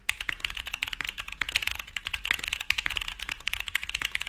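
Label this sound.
mechanical keyboard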